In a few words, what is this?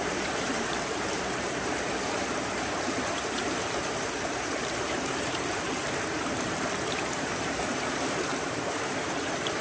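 river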